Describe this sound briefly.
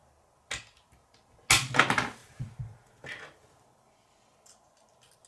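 K'nex plastic rods and connectors being snapped together and handled against a wooden tabletop: scattered light clicks with a handful of louder knocks.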